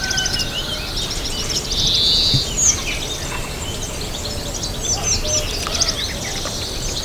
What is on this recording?
Sound effects > Animals
PORTUGAL MORNING LAKE 4
BIRDSONG, NATURE